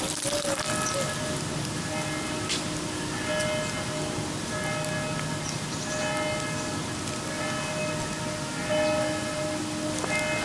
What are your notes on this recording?
Distant bells from the Heverlee church, two trains, a lot of acorns falling and bicycles circulating on it.